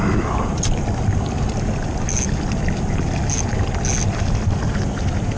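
Open-air ambience on a small fishing boat: a steady low hiss of wind and water, with a faint click about half a second in and three short high chirps in the middle.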